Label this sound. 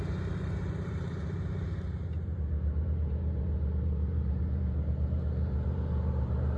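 propeller airplane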